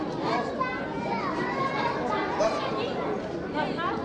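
Several children talking and calling out over one another as they play, high voices overlapping in a busy jumble.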